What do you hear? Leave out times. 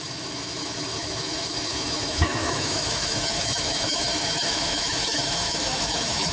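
Narrow-gauge steam locomotive 99 1781-6 standing with steam hissing steadily.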